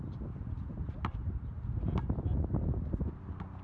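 A basketball bouncing a few separate times on a hard outdoor court, each bounce a short sharp knock, over a steady low rumble of wind on the microphone.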